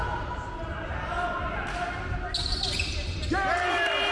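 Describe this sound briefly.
Basketball bouncing on a hardwood court, with voices in a large sports hall.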